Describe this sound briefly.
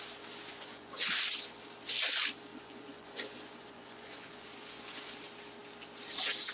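Plastic bag and bubble wrap crinkling and rustling as it is handled and pulled off a box, in a handful of short separate bursts.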